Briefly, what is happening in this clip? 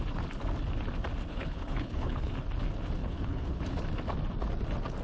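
Mountain bike riding over a gravel trail: a steady, dense crunch and rattle from the tyres and bike, with a low rumble underneath.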